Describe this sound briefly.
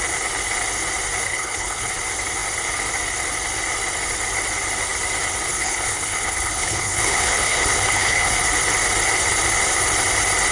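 A small motor running steadily, a constant whine over a hiss.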